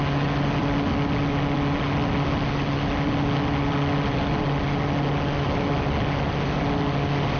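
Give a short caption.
Gyroplane's engine and propeller running at a steady, even speed while it taxis: a constant low hum.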